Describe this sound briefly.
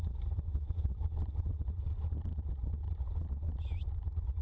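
Wind buffeting the camera microphone and wheels rattling over a dirt forest trail as a dog team pulls the musher at speed.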